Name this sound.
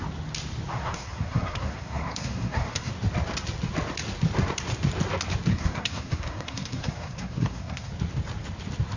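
horse hooves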